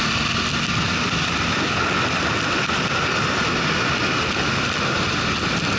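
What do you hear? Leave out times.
Motorcycle riding at road speed, heard from the bike: a steady rush of wind noise over the engine's drone, the engine pitch rising a few times as the bike accelerates.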